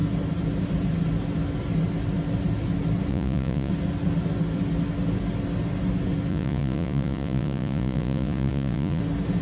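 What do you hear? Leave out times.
A steady mechanical hum, even and unchanging, with a constant low drone.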